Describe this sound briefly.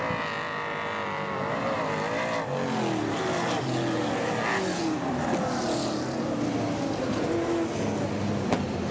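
Several super saloon race cars' V8 engines racing around a dirt speedway oval, revving up and down through the turns.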